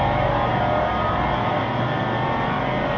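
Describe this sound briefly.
Corvette drag car's V8 engine running hard on a pass down the drag strip, a steady, loud engine note.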